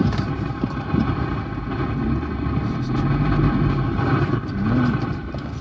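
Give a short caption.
A car engine running steadily, heard from inside the car, with indistinct voices and a few small clicks over it.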